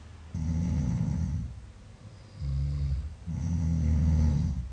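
A sleeping person snoring: three low snores, each about a second long, with short quiet gaps between.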